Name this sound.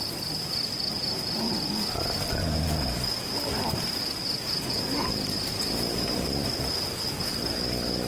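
lion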